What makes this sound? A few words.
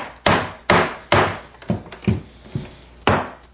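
mallet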